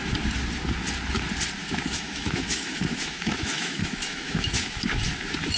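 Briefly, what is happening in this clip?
A hiker's footsteps on a dirt and gravel trail.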